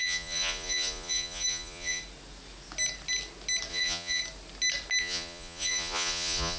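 Phone handset keypad beeping as a long number is dialed: many short key beeps in quick irregular succession, with a pause about one and a half seconds in, and a soft knock near the end.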